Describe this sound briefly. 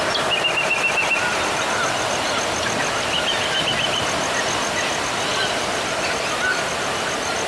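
Birds calling in dry bushland.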